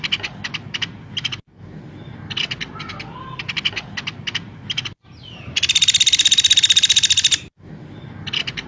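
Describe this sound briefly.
Caladi, a small Indonesian woodpecker, calling.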